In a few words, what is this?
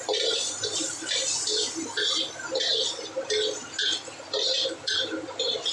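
spatula and wok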